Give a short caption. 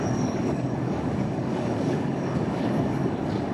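CTA 'L' rapid-transit train running past on the rails, a steady loud rumble with rapid clicking of the wheels over the rail joints.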